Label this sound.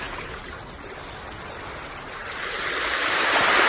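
waves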